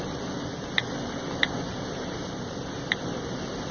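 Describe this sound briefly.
iPhone on-screen keyboard clicks: seven short, sharp key clicks at uneven intervals, one for each key tapped while typing, over a faint steady hiss.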